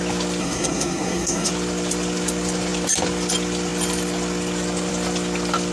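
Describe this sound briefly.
Hammer knocking on live snails on a concrete slab to crack their shells: scattered light taps and clicks.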